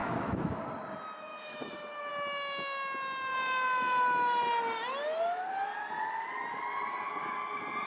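Fire truck siren wailing: its pitch falls slowly for several seconds, then about four and a half seconds in it sweeps back up and holds high.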